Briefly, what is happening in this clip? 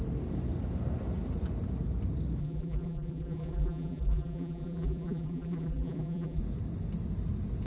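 Car on the move.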